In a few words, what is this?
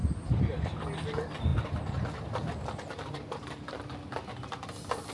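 ambient noise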